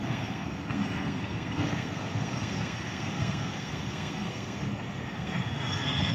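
HBU-20 diesel-electric locomotive running as it hauls a passenger train slowly into the station. Near the end, high brake squeal as the train comes to a stop.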